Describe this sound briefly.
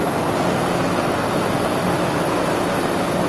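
Gas burner flame blowing steadily against a fire-barrier test sample: an even rushing noise with a faint hum, growing slightly louder over the stretch.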